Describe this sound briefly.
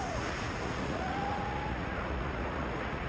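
Loud rushing freefall wind buffeting the helmet camera's microphone as the jumper falls away from the paraglider.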